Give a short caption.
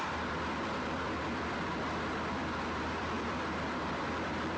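A steady, loud rushing noise with a low hum underneath, unchanging throughout.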